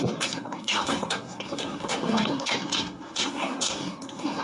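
Close-up wet chewing and lip-smacking while eating fried chicken, with quick irregular mouth clicks as meat is bitten and pulled off a drumstick bone.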